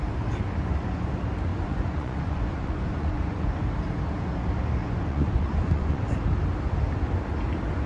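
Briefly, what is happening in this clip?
Steady low outdoor rumble of city background noise.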